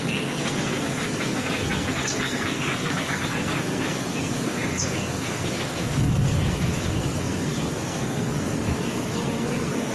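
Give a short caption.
Birds chirping over steady background noise.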